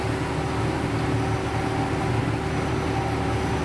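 Ferry's engine running with a steady, even drone while the boat is under way, heard from on board.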